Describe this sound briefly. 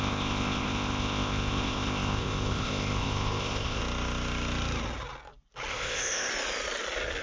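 Corded Chicago Electric reciprocating saw running as it cuts into a nailed wooden pallet.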